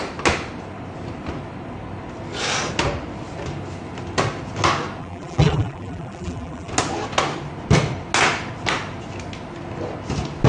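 Plastic clicks and knocks from a Philips LCD monitor's back cover being pressed into place and the monitor being handled, with a few heavier thuds as it is set down on a wooden desk.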